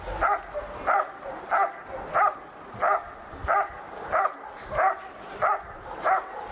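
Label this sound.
dog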